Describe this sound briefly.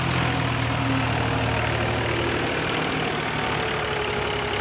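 Tractor diesel engine running steadily under load while hauling a loaded trolley.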